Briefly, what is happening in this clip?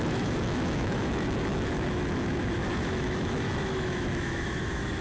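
Motorcycle engine heard from an onboard camera, its pitch rising and falling as the rider accelerates and eases off through the bends, with wind rushing over the microphone.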